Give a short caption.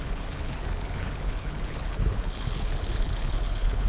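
Steady low rumble of a recumbent trike rolling along a trail, with wind buffeting the microphone.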